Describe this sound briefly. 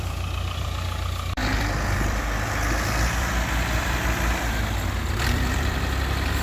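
Diesel tractor engines working hard under load, hauling a log-laden trailer up out of mud.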